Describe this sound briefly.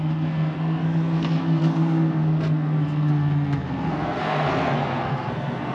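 Fire engine's electric-hydraulic cab-tilt pump running as the tilt cab is lowered.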